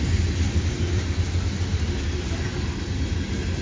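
Loaded coal hopper cars of a freight train rolling past close by: a steady low rumble of steel wheels on the rails.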